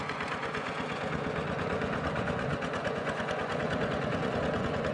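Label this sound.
tractor engine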